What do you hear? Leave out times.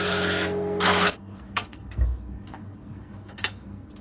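Pressurised spray hissing in repeated bursts with short breaks, over a steady hum, aimed at a tenor saxophone's body.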